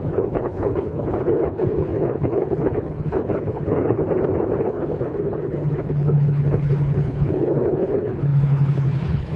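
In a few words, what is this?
boat engine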